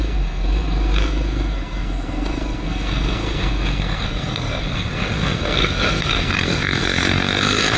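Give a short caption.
ATV engine running under way, its pitch rising and falling as the throttle is worked.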